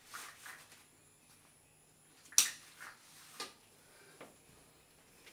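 A baby bed rail's white plastic tube frame and mesh fabric panel being handled on the floor: a few light rustles and clicks, the sharpest click about two and a half seconds in.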